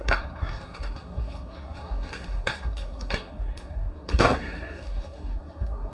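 Irregular clicks, crackles and knocks of a silicone mold being handled and flexed around a cured resin tray, with one louder knock about four and a half seconds in.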